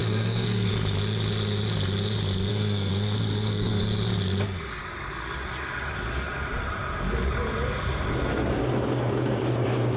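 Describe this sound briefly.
Ford TW-25 pulling tractor's diesel engine running flat out under load during a pull: a steady deep drone with a steady high whine on top.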